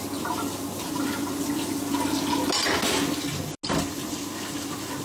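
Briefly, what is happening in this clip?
Water running steadily in a kitchen.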